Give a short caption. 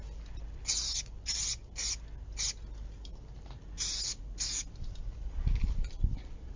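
Aerosol spray paint can hissing in many short bursts.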